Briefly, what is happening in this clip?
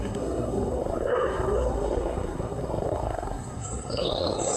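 Common frogs at a spawning pond calling in a chorus of low croaks, many overlapping and repeating: the males' breeding call.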